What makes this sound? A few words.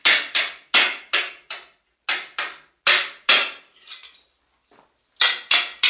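hammer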